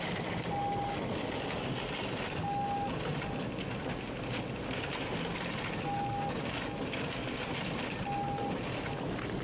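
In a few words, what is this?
copier beep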